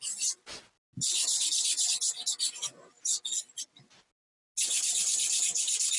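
Felt-tip marker scribbling on paper, colouring in with rapid back-and-forth scratching strokes that come in two longer spells with short pauses between them.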